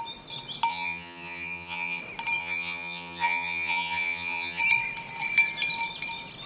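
Cowbells clanking irregularly, about once a second, over a steady high chirring of crickets.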